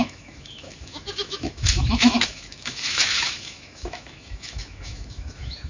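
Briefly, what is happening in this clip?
Goats bleating, a couple of short calls, with scattered light taps of hooves on concrete and bursts of low rumbling noise.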